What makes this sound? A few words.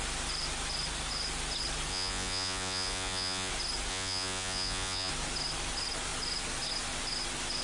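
cricket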